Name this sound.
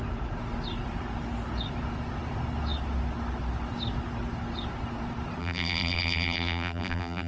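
robin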